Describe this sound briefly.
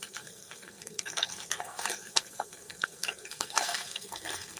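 Metal spoon stirring and scraping a thick mixture in an aluminium pot on a gas burner: repeated scrapes and clinks against the pot over a steady frying sizzle.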